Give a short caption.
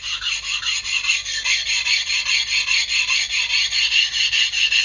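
Santoku blade being stroked back and forth on a coarse 180-grit whetstone in rapid, even, gritty strokes of steel on stone, grinding the chipped edge back.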